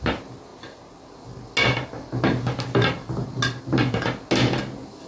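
Long thin wooden rolling pin (oklava) knocking and rolling against the table as dough is rolled out: a series of sharp knocks, the loudest about one and a half seconds in, near four and a half seconds in and just before the end.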